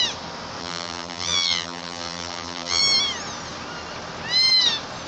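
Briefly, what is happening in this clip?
Young kitten meowing while held in a hand.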